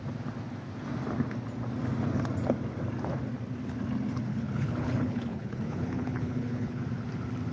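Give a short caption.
Nissan Xterra SUV engine revving up and down as it crawls through a rocky creek and climbs out.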